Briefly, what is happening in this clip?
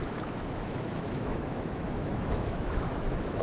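Ocean surf breaking and washing over rocks, a steady rushing wash.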